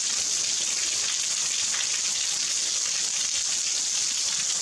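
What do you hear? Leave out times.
Steady rain falling: an even, high hiss with many fine drop ticks through it, unchanging in level.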